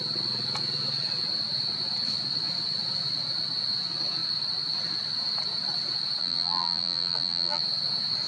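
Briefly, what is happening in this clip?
Cicadas droning in one steady, high-pitched, unbroken chorus.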